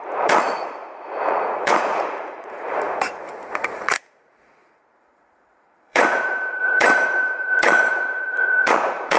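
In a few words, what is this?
pistol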